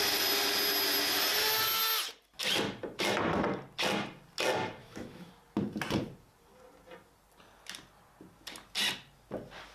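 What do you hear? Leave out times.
A cordless drill boring a pocket hole in wood held in a pocket-hole jig.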